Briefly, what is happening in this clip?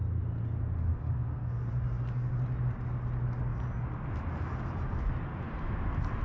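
Passing street traffic.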